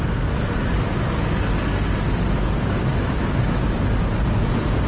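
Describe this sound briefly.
City street traffic: motor vehicles running by with a steady low engine rumble and road noise.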